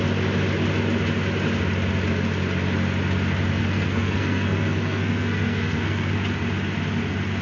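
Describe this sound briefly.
A 1964 Ford 4000 tractor's four-cylinder gasoline engine runs steadily under load while driving a rear-mounted rotary mower.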